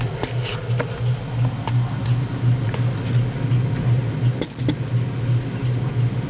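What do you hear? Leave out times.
A steady low hum with scattered light clicks and knocks.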